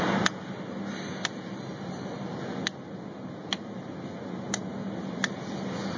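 Six sharp, isolated clicks of a hand tool on the plastic crankcase vent valve cover and fittings of a BMW N62 V8, over a steady background hum that drops in level about half a second in.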